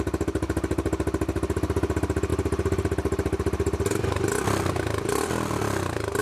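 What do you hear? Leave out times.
Honda Trail 125's single-cylinder four-stroke engine running with its spark arrestor removed, giving the open exhaust an aggressive tone with a little rasp.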